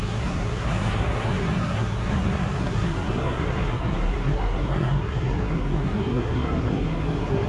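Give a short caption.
Automatic car wash tunnel equipment running around the car, heard from inside the cabin: a steady, loud rushing rumble, heaviest in the low range.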